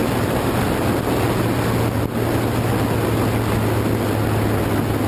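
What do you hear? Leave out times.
Car driving at low speed: a steady engine hum under heavy wind noise on the microphone.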